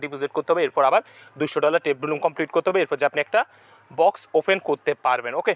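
A man speaking in quick phrases, with short pauses. A steady high-pitched hiss runs underneath and carries on after the voice stops.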